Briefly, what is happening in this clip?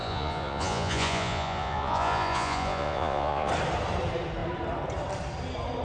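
Badminton rally in an echoing sports hall: rackets strike the shuttlecock in a series of sharp hits, with brief high squeaks from shoes on the court floor.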